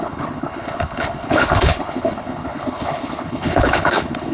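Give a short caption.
Thin wooden trim boards being handled and fitted against a cabinet: scattered light clicks and knocks of wood on wood.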